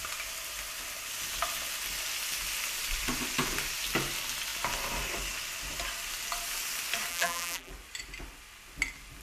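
Raw shrimp sizzling in hot oil in a frying pan just after being dropped in, with scattered light clicks. The loud sizzle drops off suddenly about seven and a half seconds in, leaving a quieter crackle.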